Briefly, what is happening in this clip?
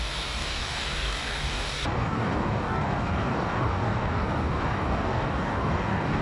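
Wind rushing over a camera mounted outside a small propeller plane in flight, mixed with engine and propeller noise, as a loud, even rumble and hiss.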